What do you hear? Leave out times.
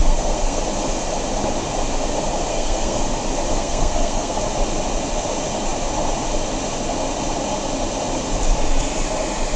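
Steady background hiss like a fan or air conditioning, with a few faint clicks and low bumps scattered through it.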